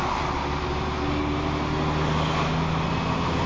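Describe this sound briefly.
A 32-ton grab lorry's diesel engine running under way, heard from inside the cab with road noise, its engine note rising and falling as it accelerates and changes gear.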